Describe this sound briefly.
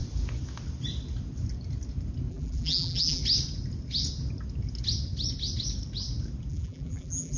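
Mountain stream running under and through a partly frozen cascade: a low, steady rush of water.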